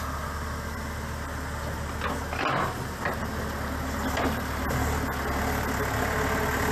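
JCB backhoe loader's diesel engine running steadily as its front bucket pushes through scrub, with a few sharp knocks in the middle.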